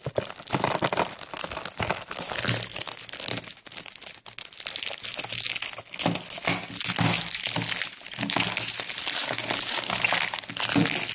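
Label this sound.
plastic wrap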